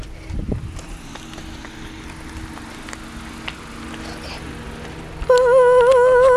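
A door thump about half a second in, then faint footsteps and handling noise on a concrete driveway. About five and a half seconds in, a loud held note with a quick regular waver in pitch sounds close to the microphone for about a second, like a person's sung or hummed note.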